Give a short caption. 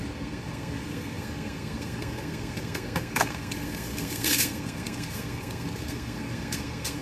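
Parchment paper being pressed and smoothed by hand onto a dampened aluminium sheet pan. It gives a few short crinkles and taps.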